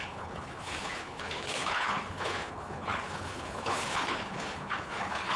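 Chicken wire being slid under the wooden pickets of a door frame, the mesh rasping against the wood and concrete floor in a series of short, irregular scrapes.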